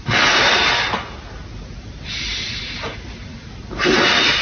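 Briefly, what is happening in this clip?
A person's faint, slow breathing.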